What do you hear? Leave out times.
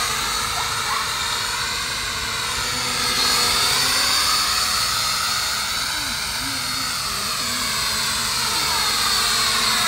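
Small quadcopter drone flying, its propellers whining with the pitch sliding slowly up and down as it manoeuvres, the sound swelling and fading as it moves.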